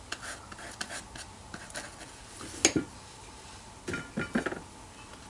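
Paintbrush clinking against a ceramic palette plate: one sharp click, then a short run of ringing clinks a little later. Before them comes faint scratching of a brush scrubbing on watercolour paper.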